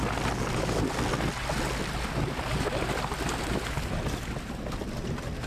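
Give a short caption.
Boat motor running steadily, under wind buffeting the microphone and water rushing past the hull.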